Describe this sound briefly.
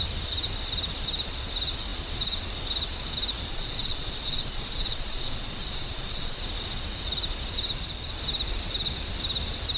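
Crickets chirping in a steady, regularly pulsing rhythm.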